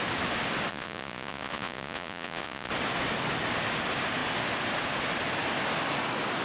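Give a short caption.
River water rushing over shallow rapids and a low stepped weir.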